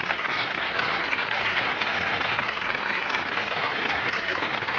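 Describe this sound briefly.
Audience applauding steadily: a long, dense round of clapping welcoming an announced performer.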